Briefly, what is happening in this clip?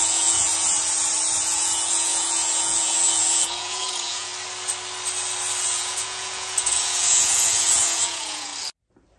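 DeWalt angle grinder running with its abrasive disc against a copper ingot: a steady motor whine under a harsh grinding hiss.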